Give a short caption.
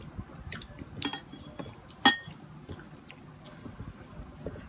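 Mealtime eating sounds: scattered small clinks and clicks of fingers and a metal spoon against a ceramic bowl and plate, with soft wet food sounds between them.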